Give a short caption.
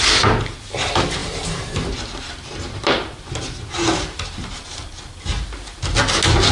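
Wood rubbing and sliding against wood as guitar soundboard halves and the wooden bars of a cord-tied gluing jig are pressed and adjusted by hand on a workbench. Irregular scraping strokes with scattered knocks of wood on wood.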